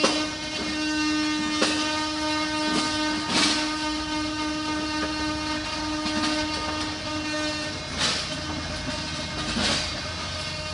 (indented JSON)
{
  "title": "Oosterparkbuurt, Amsterdam, Nederland - Restoration works on a old school.",
  "date": "2013-07-22 12:30:00",
  "description": "Restauratiewerkzaamheden/restoration work 3e H.B.S. Mauritskade (Amsterdam, July 22nd 2013) - binaural recording.",
  "latitude": "52.36",
  "longitude": "4.92",
  "altitude": "4",
  "timezone": "Europe/Amsterdam"
}